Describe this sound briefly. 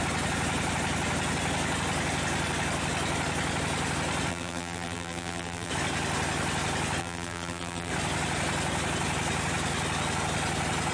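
Sawmill band saw running steadily as its blade cuts lengthwise through a large mahogany log, over the even hum of the saw's drive.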